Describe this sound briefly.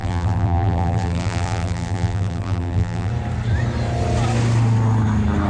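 An engine droning steadily.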